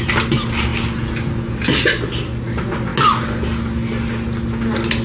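About five short, sharp mouth and throat sounds, a second or more apart, from children eating caramel-coated popcorn, over a steady low hum.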